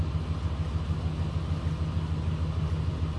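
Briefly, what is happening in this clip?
Dodge Ram pickup's engine idling steadily with a low, even drone.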